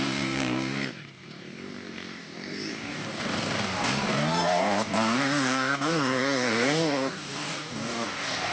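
Enduro motorcycles racing over a dirt cross-test track, engines revving up and down as the riders work the throttle through the turns. The sound switches abruptly from one bike to another twice.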